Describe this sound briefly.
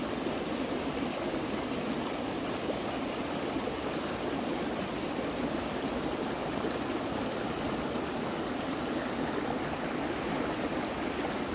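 Creek water running over shallow rapids: a steady, even rush.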